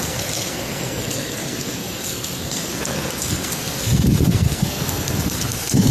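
Heavy rain falling steadily in a storm, with two loud low gusts buffeting the microphone about three and a half and five and a half seconds in.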